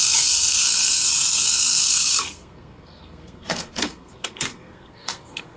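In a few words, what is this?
food processor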